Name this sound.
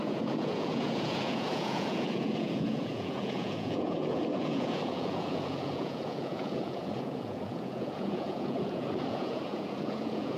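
water waves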